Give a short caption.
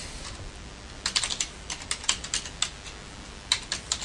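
Computer keyboard typing.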